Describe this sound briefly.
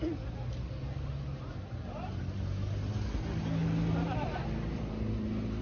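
Street traffic.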